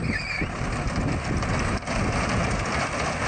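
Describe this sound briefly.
Old rice combine harvester's diesel engine running as the machine cuts and threshes rice.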